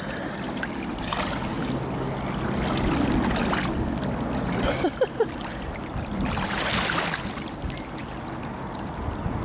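River Thames water lapping and trickling at the water's edge, with a few short, sharp, louder sounds about four and a half seconds in.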